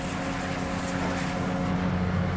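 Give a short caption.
A bin-washing truck's high-pressure hot-water washer running: a steady pump-and-engine hum under the hiss of water from spinning spray heads washing the inside of a trash bin.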